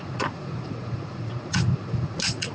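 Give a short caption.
CISS ink cartridges clicking and snapping as they are pressed down into an Epson XP-series printer's print-head carriage: a string of sharp, irregular plastic clicks, about nine in all.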